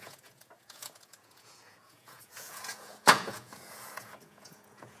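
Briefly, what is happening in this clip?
A truck's AC condenser and its plastic mounting clips being worked loose from the radiator by hand: scattered light clicks and knocks.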